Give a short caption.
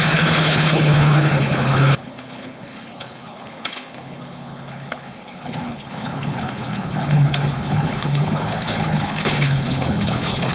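UAZ-469 off-roader's engine running hard at high revs as it churns through deep mud and water, a loud steady drone that holds for most of the time.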